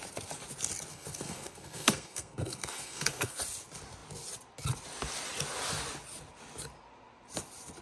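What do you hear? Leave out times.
A corrugated cardboard shipping box being torn open and handled: cardboard tearing, scraping and rustling in irregular bursts, with scattered sharp knocks as the flaps are pulled open.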